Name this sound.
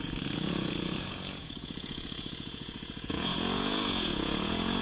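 motorcycle engine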